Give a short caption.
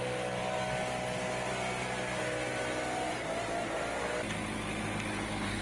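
Vermeer mini skid steer's engine running steadily.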